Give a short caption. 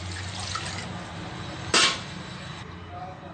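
Water poured from a tumbler into an aluminium pressure cooker, splashing onto the metal bottom in two pours. Two sharp metal clinks, the loudest sounds, come between and after the pours.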